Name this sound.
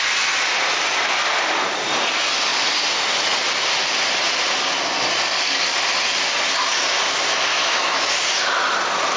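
hand dryer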